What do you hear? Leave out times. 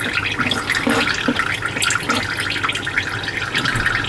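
Water dripping and trickling without a break, with scattered small clicks and wet knocks from a knife and hands working on a wet cutting board.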